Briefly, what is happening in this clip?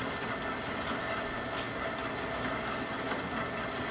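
Electric stand mixer's motor running at an even speed with a constant hum, beating a sweet yeast dough.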